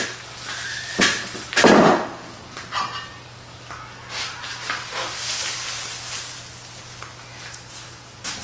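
Metal bed-slide side rail being handled and set down on the slide's deck: a few knocks and clatter, the loudest a heavy knock about one and a half seconds in, then lighter knocks. A steady low hum runs underneath.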